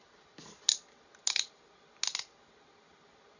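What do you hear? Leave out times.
Sharp plastic clicks in small irregular groups, from twisting the base of a Maybelline Instant Age Rewind Perfector stick to push the makeup up onto its sponge tip.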